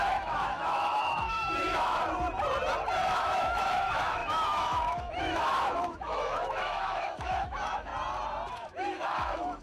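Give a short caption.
A large crowd of protesters shouting and yelling together, loud and continuous, with many voices overlapping.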